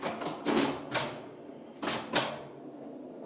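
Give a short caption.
Bally Six Sticks electromechanical pinball machine (1965) in play: bursts of rapid mechanical clacking from its solenoids, relays and stepping score reels.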